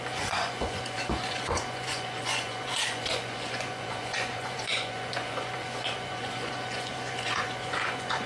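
German Shepherd gnawing on a chew toy: scattered, irregular small clicks and taps of teeth on the toy, over a faint steady low hum.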